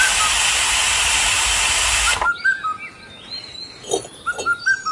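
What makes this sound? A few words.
clinking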